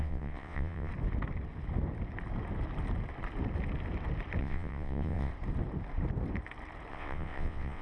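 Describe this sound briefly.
Mountain bike riding over a rough, rocky trail: steady wind noise on the camera microphone mixed with tyres crunching over loose stones and the bike rattling, with frequent jolts.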